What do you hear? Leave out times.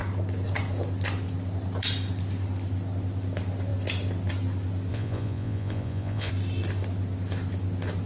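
Close-up eating sounds of rice and curry eaten by hand: chewing and mouth clicks.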